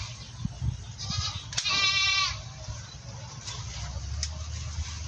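Goat bleating: a wavering bleat right at the start and a longer, louder one about one and a half seconds in, with a faint short one between them.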